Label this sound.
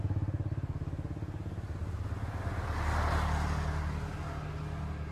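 motorcycle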